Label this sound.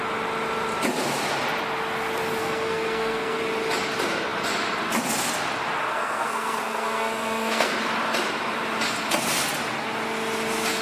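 roll forming machine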